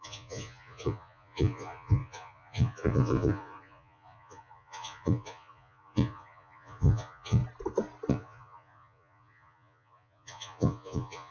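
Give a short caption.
Irregular clicks of a computer mouse and keyboard, coming in clusters with short pauses, over a faint steady low hum.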